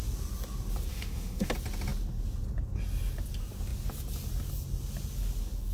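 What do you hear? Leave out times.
Car cabin noise while driving slowly: a steady low engine and road rumble.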